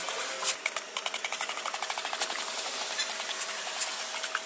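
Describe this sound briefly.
Hand pressure garden sprayer misting potted plants: a continuous fizzing hiss from the nozzle with a fine crackle of droplets, rising and falling as the spray is swept over the leaves.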